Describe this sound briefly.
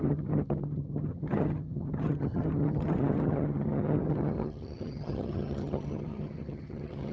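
Strong crosswind buffeting the microphone in gusts.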